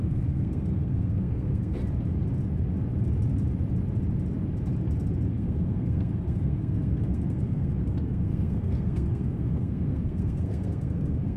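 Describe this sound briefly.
Steady low rumble of a Boeing 787-8 Dreamliner's GE GEnx-1B engines and the airflow, heard inside the cabin on final approach.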